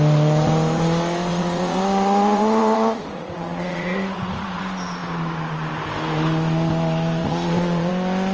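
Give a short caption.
Lotus Elise 111R's Toyota 2ZZ-GE 1.8-litre four-cylinder engine driven hard, revving up through the gears and dropping back for bends, its pitch climbing and falling again and again. Several passes are joined with abrupt changes in the sound.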